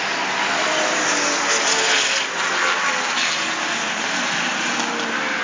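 Car passing at speed on a race track's front straight, engine loudest about one and a half to two and a half seconds in and its note falling in pitch as it goes by.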